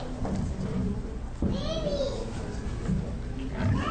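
Low murmur of background voices in a hall, with a short high voice that rises and falls about two seconds in and a single click just before it.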